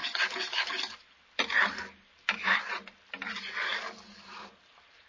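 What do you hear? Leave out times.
Steel spatula scraping and stirring boiling jaggery syrup in an iron kadhai.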